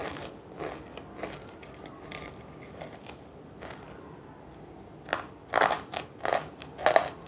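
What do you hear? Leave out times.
Close-miked chewing of banslochan (tabasheer, chalky bamboo silica) pieces, wet and dry together: sharp, brittle crunches come in runs.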